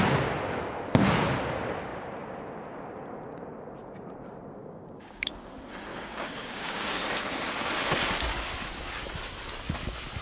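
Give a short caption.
Large firework rockets launching with a rushing hiss and bursting in the air with several sharp bangs.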